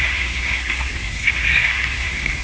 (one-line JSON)
{"title": "River Vltava and traffic, U Ledáren, Praha, Czechia - Underwater recording at the same spot and time", "date": "2022-05-14 15:04:00", "description": "In contrast to the above water recording it is possible to hear the passing canoeist's paddle strokes and the small waves created by the movement.", "latitude": "50.03", "longitude": "14.40", "altitude": "189", "timezone": "Europe/Prague"}